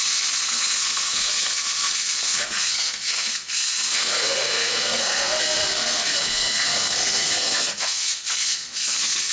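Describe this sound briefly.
Lego Mindstorms NXT servo motors whirring as the robot drives, a steady geared whine with several high tones. It stops briefly a few times, and the whine shifts in pitch after each stop.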